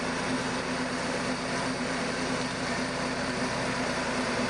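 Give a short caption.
Cub Cadet 1250 garden tractor's engine running steadily at a constant speed while the tractor is driven across a lawn.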